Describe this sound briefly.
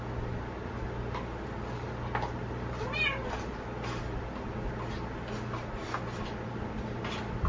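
Kittens mewing now and then amid scattered light clicks and knocks as they play with a small box on a tile floor, over a steady low hum.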